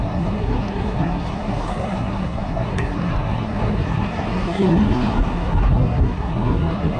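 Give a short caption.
Yamaha NMAX 155 scooter's single-cylinder engine running steadily at low cruising speed, under a constant rush of wind and road noise.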